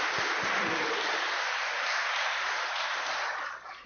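A congregation applauding, steady clapping that dies away near the end.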